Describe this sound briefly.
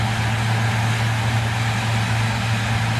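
John Deere combine harvester and a tractor running together at work: a steady, unbroken machinery drone with a thin steady whine over it.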